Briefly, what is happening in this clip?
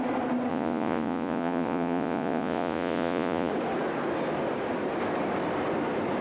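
London Underground 1972 Mk 1 tube stock train approaching and running through the station platform.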